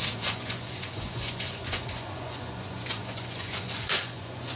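Scissors snipping through a plastic parcel mailer, a quick run of small cuts and crinkles, sparser later, then one sharp click about four seconds in, over a low steady hum.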